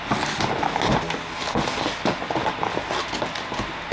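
Cardboard delivery box being handled and opened: scattered rustles and sharp knocks, the loudest about half a second in and another near the end.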